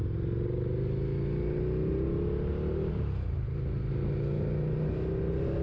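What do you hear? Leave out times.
KTM 1290 Super Duke GT's V-twin engine pulling up through the gears.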